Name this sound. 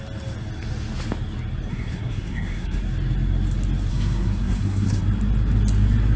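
engine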